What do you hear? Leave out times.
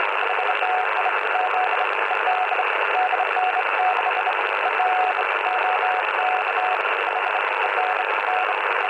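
Morse code (CW) from an amateur radio contact on the 40-metre band, heard through a Yaesu FT-80C transceiver's speaker. It is a single pitched tone keyed in dots and dashes over a steady band of receiver hiss.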